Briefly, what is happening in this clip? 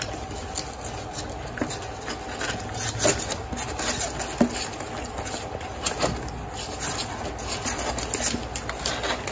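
Two-week-old Miniature Bull Terrier puppies suckling at their mother.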